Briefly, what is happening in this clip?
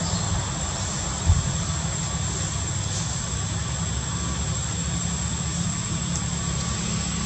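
Steady outdoor background: a low rumble under a continuous thin high-pitched whine, with a few isolated sharp clicks.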